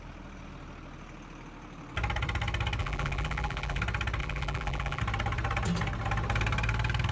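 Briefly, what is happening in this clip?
Truck engine sounds in several segments that start and stop abruptly.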